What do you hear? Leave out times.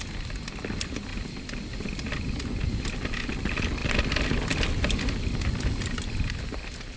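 Mountain bike being ridden, heard from a GoPro: wind noise on the microphone that swells and eases, over tyre noise and frequent small clicks and rattles from the bike.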